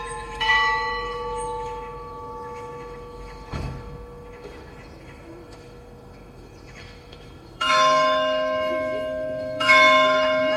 Sound effects > Other mechanisms, engines, machines
Subject : Recording a bell of the "Tour De L'horlogue" in rivesaltes Date YMD : 2025 04 02 Location : Rivesaltes 66600 Pyrénées-Orientales, Occitanie, France. Hardware : Zoom H2N MS RAW mode. Weather : Grey Sky, Little to no wind. Processing : Trimmed and Normalized in Audacity.